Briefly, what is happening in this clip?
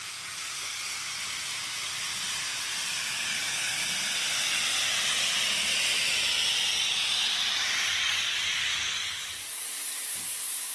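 Steam hissing from the small narrow-gauge saddle-tank steam locomotive Brown Bear, a replica of an 1905 Bagnall, with its cylinder drain cocks venting.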